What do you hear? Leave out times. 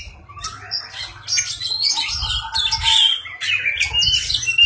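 Caged oriental magpie-robin (kacer) singing a long, varied run of chirps, whistled phrases and harsh calls as it practises songs copied from master birds.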